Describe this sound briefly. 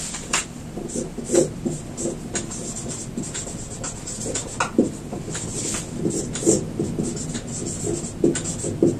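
Marker pen writing on a whiteboard: faint, irregular short strokes and light squeaks as words are written out.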